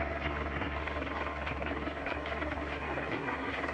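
Military helicopter running close by, loud and steady: a deep low hum from the rotor and engines under a wide rushing noise.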